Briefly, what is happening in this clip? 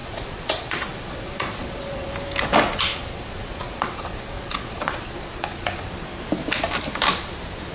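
Metal transmission parts clinking and tapping as a TH350 clutch pack is taken apart by hand: scattered light clicks of clutch plates lifted from the drum and set down.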